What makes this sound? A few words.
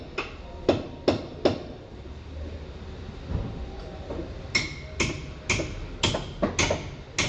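hammer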